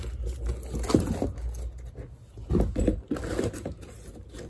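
Handling noise from a quilted leather crossbody bag with a chain strap and paper hang tags being picked up and moved about: soft rustling and crinkling with a few small clicks, busiest about a second in and again around three seconds.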